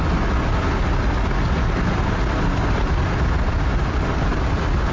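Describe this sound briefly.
Strong wind buffeting the microphone.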